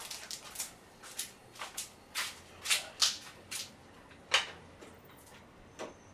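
Kitchen clatter: jars and containers being picked up and set down on a counter, an irregular run of light knocks and clinks, a few of them sharper.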